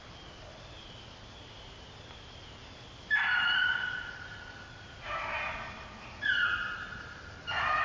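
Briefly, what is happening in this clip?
A pack of young beagles baying on a rabbit's trail, drawn-out calls that fall in pitch.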